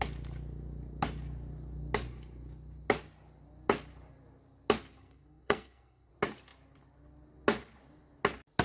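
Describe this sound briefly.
Dry branches being chopped with a blade.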